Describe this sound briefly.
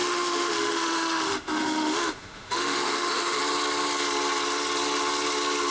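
Steady road and wind noise of a car driving alongside the train.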